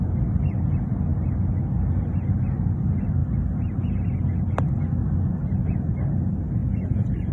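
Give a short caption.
Wind buffeting the phone's microphone, a steady rumble.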